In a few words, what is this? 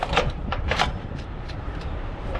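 chain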